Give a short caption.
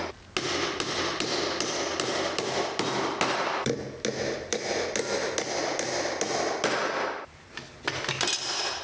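Claw hammer driving small nails into a wooden birdhouse roof.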